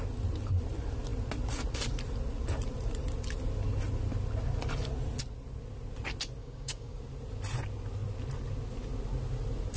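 Wild honeybees buzzing steadily around their opened nest. Sharp wet clicks and smacks come now and then as honeycomb is chewed.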